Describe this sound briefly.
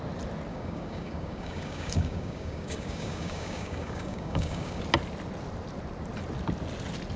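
Wind on the microphone with water around a sit-on-top kayak, a steady low rumble and hiss. A few light knocks and clicks.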